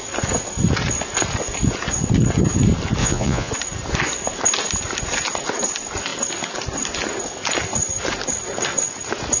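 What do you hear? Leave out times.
Footsteps of a walker on an asphalt road close to the microphone, a steady run of short scuffing steps.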